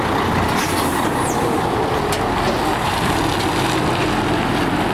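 Heavy hook-loader fire truck's diesel engine running steadily as the truck pulls slowly past close by and moves away.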